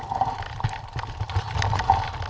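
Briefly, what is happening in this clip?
Mountain bike ridden down a rocky, loose-stone singletrack, heard from a camera on the bike: tyres crunching over stones and the frame rattling over bumps, with a steady whirring buzz and a low rumble underneath.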